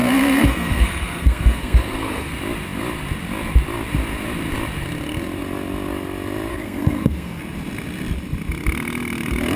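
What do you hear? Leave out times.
Dirt bike engine ridden hard around a motocross track, the revs climbing and dropping repeatedly through the turns and straights. Sharp low thumps and buffeting from the helmet-mounted camera run through it.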